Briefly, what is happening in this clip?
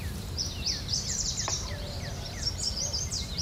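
Small songbirds singing, with repeated rapid trilled phrases coming and going, over a low steady rumble.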